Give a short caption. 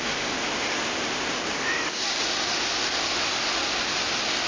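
Waterfall and rapids: steady rushing of water pouring over rocks into a pool.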